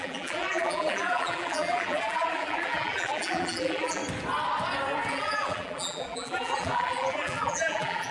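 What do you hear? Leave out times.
Live high school basketball play in a gym: a ball bouncing on the hardwood court and sneakers on the floor, under a steady mix of spectators' and players' voices that echo in the large hall.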